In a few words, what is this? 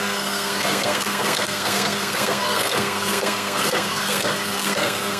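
power tools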